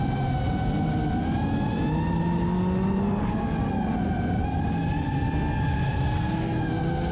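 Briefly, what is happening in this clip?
An FPV quadcopter's motors and propellers whine steadily, the pitch wavering up and down with the throttle. Under them, race car engines rev, rising and falling in pitch.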